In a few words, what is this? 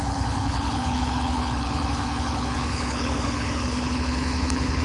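diesel engine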